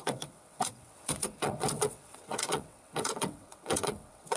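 Socket ratchet wrench clicking in short runs as a bolt is turned, with metal clinks of the tool against the door's inner steel panel.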